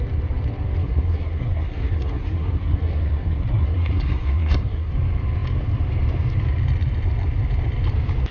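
Hover-1 Dynamo electric scooter riding at speed: a low, steady rumble of its air-filled tyres on asphalt and wind on the rider's camera microphone. It cuts off suddenly near the end.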